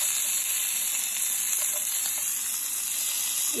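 Beef kebabs sizzling in a frying pan on a portable gas stove, a steady hiss.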